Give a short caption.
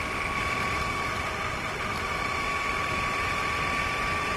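A vehicle running steadily along a road: heavy wind rumble on the camera's microphone, over a steady whine that slowly rises in pitch.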